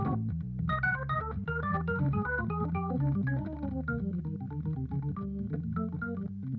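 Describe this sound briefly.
Jazz improvisation on a Hammond organ: quick runs of notes over a bass line.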